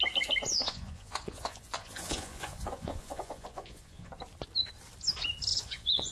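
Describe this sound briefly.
Chickens clucking, mixed with high chirps, in rapid runs of short calls.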